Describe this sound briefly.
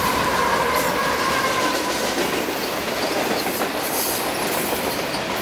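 A freight train's cars rolling past with a rapid, steady clickety-clack of wheels over the rails.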